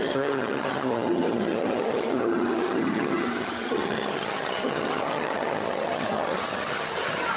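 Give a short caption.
Electric 1/10-scale RC buggies racing on an indoor carpet track: high-pitched motor whines rising and falling as they accelerate and brake, over tyre noise and the echo of a large hall. A murmur of voices runs underneath.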